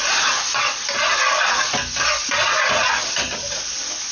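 Chopped garlic sizzling in hot oil and butter ghee in a metal pan, with a metal spoon scraping across the pan several times as it is stirred.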